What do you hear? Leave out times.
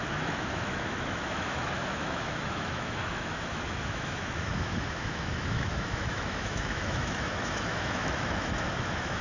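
Small sea waves breaking and washing up over a sandy beach: a steady, even hiss of surf.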